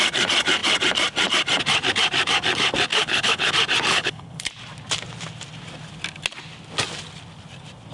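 Folding pruning saw cutting through a thin green branch with quick back-and-forth rasping strokes, stopping about four seconds in. A few sharp clicks follow.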